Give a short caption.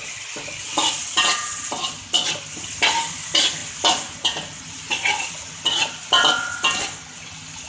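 Metal spatula scraping and clicking against a wok of shallots frying in oil.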